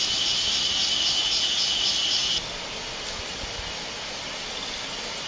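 Insects trilling steadily over the even rush of a stream flowing below; the trill cuts off about two and a half seconds in, leaving only the running water.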